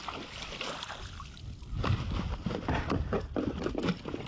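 A speckled trout thrashing in a landing net at the surface beside a kayak, with water splashing for about the first second. From about two seconds in comes a run of sharp knocks and rattles as the net and flapping fish are lifted onto the plastic kayak.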